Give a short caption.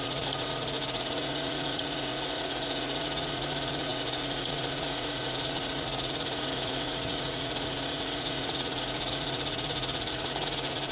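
Light aircraft's piston engine idling steadily, with a few short clicks scattered through.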